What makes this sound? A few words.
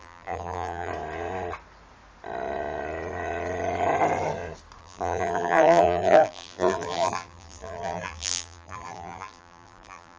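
dog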